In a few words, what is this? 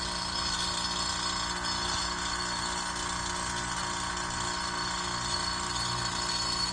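heat pump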